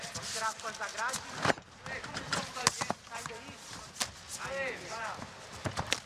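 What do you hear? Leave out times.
Men shouting short calls, typical of cornermen during a cage fight, over scattered thumps and slaps of fighters' bodies and bare feet on the canvas.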